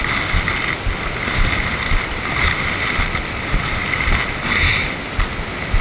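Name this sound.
footsteps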